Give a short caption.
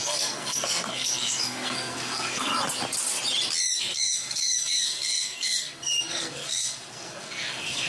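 A flock of caged budgerigars chattering without pause.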